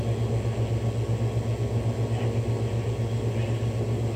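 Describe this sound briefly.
Steady low machine hum with a faint, even pulsing, like fans or a power supply running.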